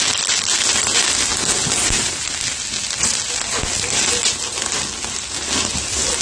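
Wood fire crackling under ribs sizzling on a wire grill, with a few sharp pops. The crackle is loudest at first and dies down over the following seconds.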